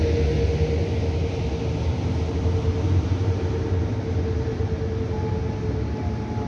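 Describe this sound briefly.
PKP Intercity EP09 electric locomotive and its České dráhy passenger coaches rolling past along the platform: steady wheel and rail noise with a deep rumble.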